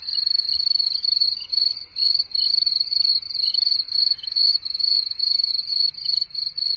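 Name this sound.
cricket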